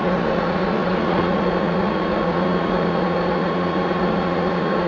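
Steady electrical hum with a low tone and fainter higher tones over even background hiss.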